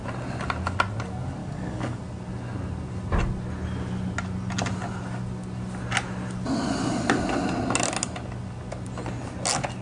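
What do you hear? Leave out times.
Hand ratchet clicking while bolts are run into a Tecumseh two-stroke engine.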